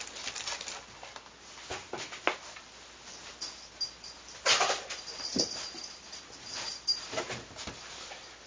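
Packaged merchandise being handled and set down on a table, and a cardboard box lid being lifted: scattered light knocks and plastic-wrap rustles. A faint high whine sounds for a few seconds midway.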